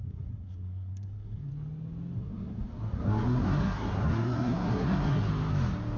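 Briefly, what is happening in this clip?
2016 Dodge Challenger Scat Pack Shaker's 6.4-litre HEMI V8 heard from inside the cabin.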